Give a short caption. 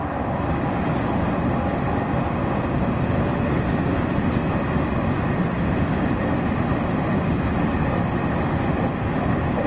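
Nishitetsu electric express train running at speed, heard from inside the front car behind the driver's cab.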